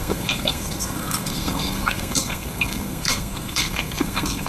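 Thin metal chopsticks clicking against a bowl while picking up rice cakes: about half a dozen sharp, separate clicks spread over a few seconds.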